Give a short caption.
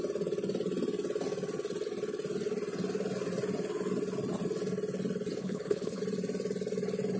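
Steady road and engine noise of a moving vehicle with a low, even hum.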